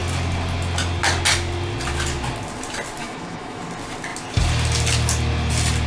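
Hands handling a cardboard trading-card box and its plastic wrapping: light rustling and tapping, with two sharp clicks about a second in. A low steady hum runs underneath.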